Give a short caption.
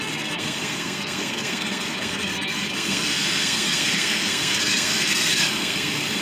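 Fire truck engine and pump running steadily while a high master stream of water sprays: a constant drone under a hiss of water.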